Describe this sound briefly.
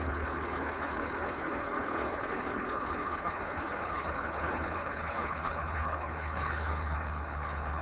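Go-kart engine running at speed, heard from a camera mounted on the kart, with wind buffeting the microphone.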